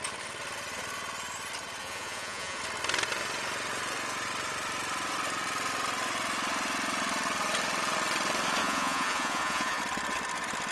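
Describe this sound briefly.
Small petrol engine of a rice harvesting machine running, with a steady mechanical clatter and a couple of sharp knocks.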